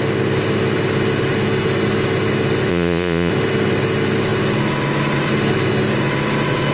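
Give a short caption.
International Harvester 3288 tractor's diesel engine running steadily while it drives a John Deere 567 round baler through the PTO, heard from inside the tractor cab.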